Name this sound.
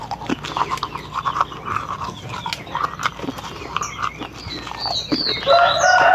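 rooster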